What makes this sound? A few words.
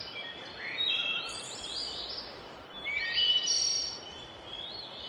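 bird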